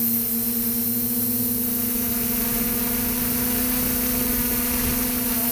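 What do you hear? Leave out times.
Multirotor drone's motors and propellers humming steadily, heard from its own onboard camera, with a strong steady tone.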